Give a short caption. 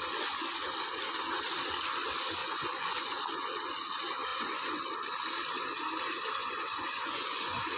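Tubewell outlet pipe gushing a steady jet of water into a concrete tank, a continuous rushing and churning, with splashing from swimmers in the water.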